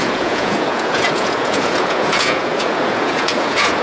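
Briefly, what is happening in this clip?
Scattered metal clinks and knocks as a small stainless wood stove is handled and set in place on a canvas mat, with some rustling of the canvas. A steady rushing noise runs underneath.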